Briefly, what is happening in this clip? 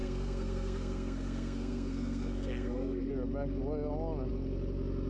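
Stunt motorcycle engine idling steadily while it warms up on a frosty morning, its exhaust steaming.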